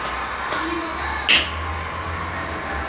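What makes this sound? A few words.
click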